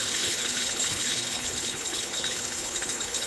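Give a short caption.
Hottop home coffee roaster in its cooling cycle: the fan hisses steadily over a motor hum while the stirring arm sweeps freshly roasted beans around the perforated cooling tray, with a few light clicks of beans.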